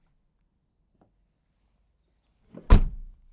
Sound effects > Vehicles
Car Doors Opening and Unlocking
Just opening and closing the doors on a car, as well as locking and unlocking it. Recorded with a 1st Generation DJI Mic and Processed with ocenAudio
door, shut, lock